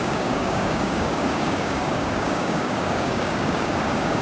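River water rushing steadily over rapids, an even churning of flowing water with no single splash standing out.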